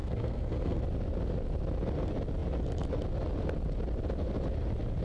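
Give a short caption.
Classic Jeep CJ7 engine and drivetrain running at a steady low drone while driving a dirt road, with wind buffeting the microphone.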